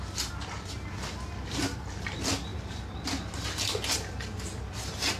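A large pirarucu being filleted: a knife cuts through its flesh and scaly skin in about eight short, irregular scraping strokes over a steady low hum.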